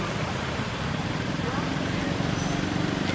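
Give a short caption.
Outdoor background of indistinct voices and a steady wash of road traffic noise.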